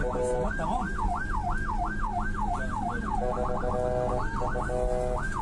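Ambulance siren heard from inside the ambulance: a fast rising-and-falling yelp, about two to three sweeps a second, that gives way to a steady tone about three seconds in, with two short bursts of sweeps near the end.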